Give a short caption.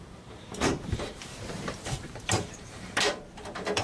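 Hands and a pair of pliers working inside an open desktop PC case: irregular clicks, scrapes and knocks of metal and plastic parts.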